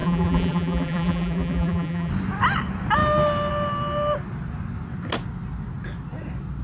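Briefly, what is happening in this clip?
A toddler's two short, rising-and-falling squeals.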